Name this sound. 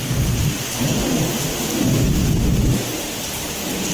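rain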